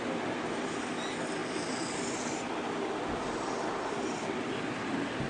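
A dry-erase marker squeaking and rubbing across a whiteboard in a few short strokes, over a steady rumbling background noise.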